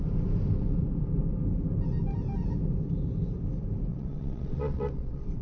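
Car driving, heard from inside the cabin as a steady low road and engine rumble. A vehicle horn gives two short beeps near the end, with a fainter horn-like tone about halfway through.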